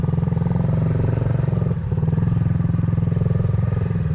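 Small motorbike engine running steadily with a rapid even pulse, easing off briefly about two seconds in.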